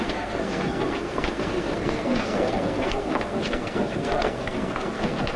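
Indistinct background voices mixed with many short clicks and knocks.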